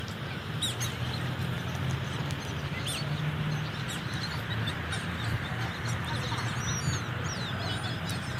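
Birds chirping now and then over a steady low rumble of outdoor background noise.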